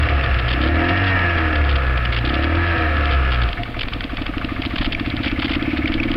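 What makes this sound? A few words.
motorcycle engine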